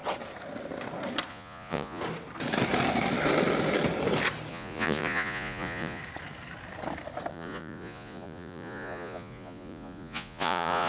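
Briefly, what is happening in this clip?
Skateboard wheels rolling on concrete, broken by several sharp clacks of the board popping and hitting the ground as tricks are tried, with the board clattering loose on some of them.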